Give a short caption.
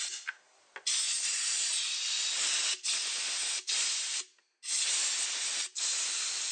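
Compressed air from an air gun with a long brass nozzle hissing through a dishwasher spray arm, blowing paper labels and gunk out of its clogged ports.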